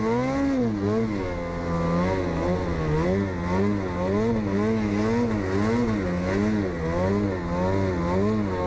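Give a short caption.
Lynx Boondocker mountain snowmobile's two-stroke engine, heard from the rider's seat while riding through deep powder.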